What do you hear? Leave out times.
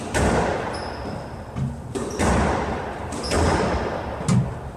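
Squash rally.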